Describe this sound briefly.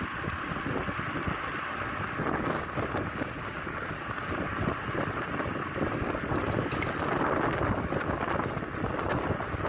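Wind buffeting a microphone carried on a moving bicycle: a steady, gusting rush of noise that swells and eases.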